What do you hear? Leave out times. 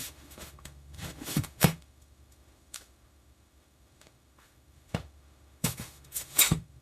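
Newspaper and plastic wrap crinkling and tearing in irregular bursts as wrapped containers are handled and lifted out of a styrofoam box.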